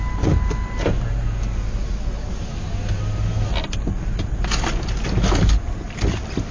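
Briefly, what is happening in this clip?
Ford Expedition's engine idling steadily, heard from the camera on its windshield.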